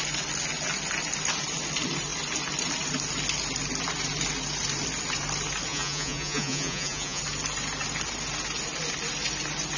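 Heavy monsoon rain pouring down onto wet, puddled ground: a steady rushing hiss dotted with the ticks of individual drops.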